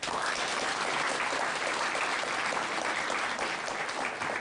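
Audience applauding: many hands clapping together, starting abruptly just after the start and keeping up steadily.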